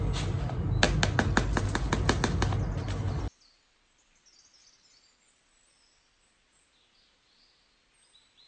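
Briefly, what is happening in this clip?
Soil and a plastic plant pot being handled while a hyacinth bulb is repotted: rustling and scraping with a run of quick clicks.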